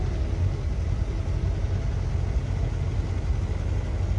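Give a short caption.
Vehicle engine and road noise heard from a moving off-road car: a steady low rumble.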